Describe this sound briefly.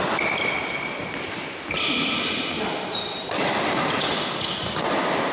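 Badminton rackets striking a shuttlecock in a rally.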